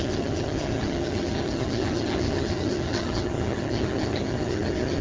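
Pencil shading on paper: faint, quick strokes of graphite rubbing as dark values are laid in with light pressure.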